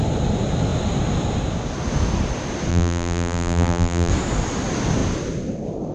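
Loud rushing whitewater of a river rapid, heard close to the microphone as a steady dense noise. The high hiss thins out about five seconds in while the low rushing goes on.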